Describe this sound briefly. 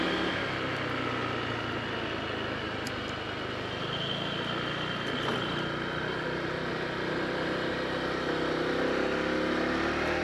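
Honda PCX160 scooter's single-cylinder engine running while riding, its note falling and rising a few times as the throttle changes.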